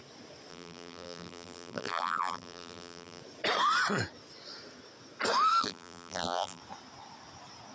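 A person coughing four times, close and loud, each a short harsh cough of about half a second, the four spread over about five seconds.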